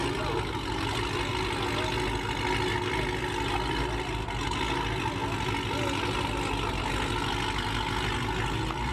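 Supercharged V8 of a Dodge Charger Hellcat idling loudly at the drag strip's start area. Its note picks up slightly near the end.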